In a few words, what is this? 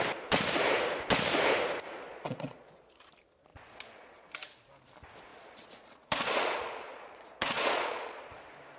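pistol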